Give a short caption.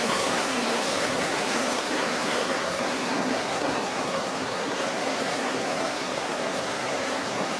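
Water from a fountain spout pouring steadily into a stone trough, a constant splashing rush.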